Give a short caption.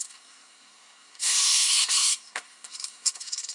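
Cordless drill/driver running in four short bursts, its motor pitch bending under load as it bores into a softwood board, the first burst lighter than the rest. After the last burst comes a run of rapid clicking as the keyless chuck is turned by hand to change the bit.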